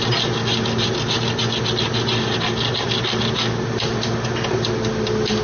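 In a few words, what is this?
hand tool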